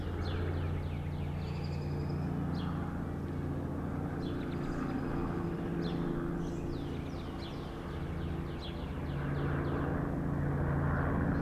Corner of Vesta and Robinwood - Posh residential street in lockdown
Recorded (with a Zoom H5) at an intersection in the expensive Toronto neighbourhood of Forest Hill.